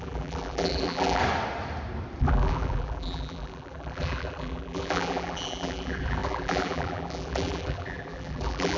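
Squash rally: the ball cracking off rackets and thudding against the front wall and glass back wall, in a run of sharp hits about once a second. Short high squeaks of court shoes on the wooden floor come between the shots.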